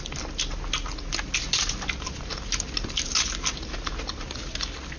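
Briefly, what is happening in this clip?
Close-up eating sounds: chewing, wet mouth smacks and many quick clicks, with crisp crunches of papad, over a steady low hum.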